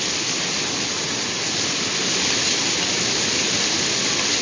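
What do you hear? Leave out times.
Steady rain falling, an even hiss that doesn't change.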